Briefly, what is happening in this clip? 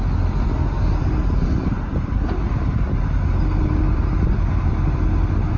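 Hitachi ZX200LC-3 excavator's diesel engine running steadily under hydraulic work.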